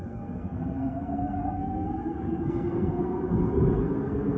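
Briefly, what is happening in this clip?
Seoul Subway Line 5 train pulling away from a station, heard inside the passenger car. The traction motor whine rises steadily in pitch in several tones as the train accelerates, and the rolling rumble grows louder.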